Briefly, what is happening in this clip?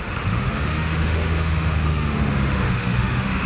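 Street traffic.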